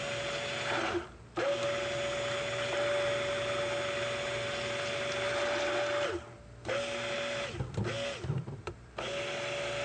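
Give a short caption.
Electric stick (immersion) blender running in a crockpot of hot-process soap batter, lye solution and oils, blending it toward trace.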